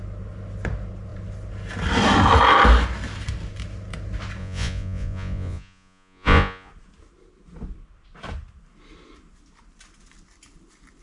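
Metal baking tray handled on a wooden table: a loud scraping rush about one and a half seconds in, then a sharp knock soon after the middle and two softer knocks after it. A steady hum under the first half stops suddenly.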